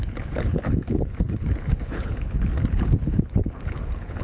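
Wind buffeting an action camera's microphone during a mountain bike ride, with frequent short knocks and rattles from the bike jolting over rough ground.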